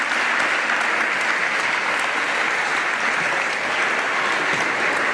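A large group of people applauding, with sustained, steady clapping.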